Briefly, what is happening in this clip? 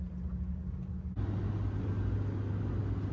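Bus engine and road noise heard from inside the cabin, a steady low hum.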